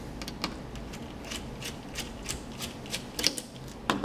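Light, irregular clicks and ticks, about three a second, of a Phillips screwdriver working the spring-loaded heatsink screws on a laptop motherboard.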